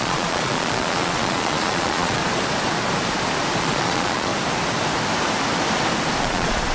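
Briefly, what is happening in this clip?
Water rushing steadily over small falls and cascades between boulders at a lake outlet.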